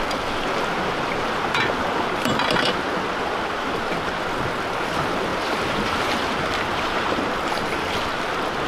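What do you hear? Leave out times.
Fast river current rushing steadily.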